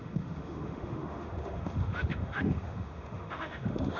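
Soccer players' short shouted calls across the pitch, a couple of brief bending shouts in the second half. A single sharp thump of a ball being kicked comes about a third of a second in.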